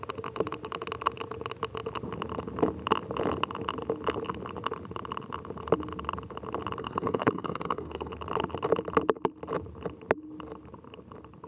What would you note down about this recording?
Ice formation recorded a contact mic with a drill bit attachment.